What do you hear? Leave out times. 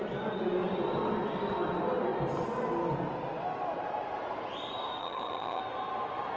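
Spectators at a swimming race cheering and shouting over one another in a steady, indistinct wash of voices.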